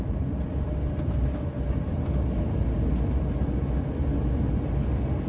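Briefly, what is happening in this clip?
Camper van's engine and road rumble heard from inside the cab while driving slowly.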